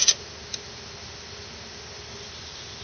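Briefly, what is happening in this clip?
A compound bow being shot.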